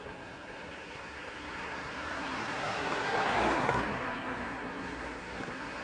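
Odakyu Type 3000 and Type 5000 electric commuter train passing close by, its wheels rolling on the rails. The sound rises to a peak about three and a half seconds in as the train goes by, then fades.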